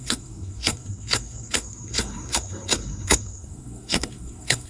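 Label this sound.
lighter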